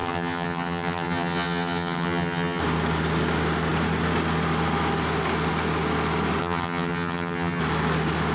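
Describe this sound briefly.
Diesel engine of heavy equipment running steadily while working.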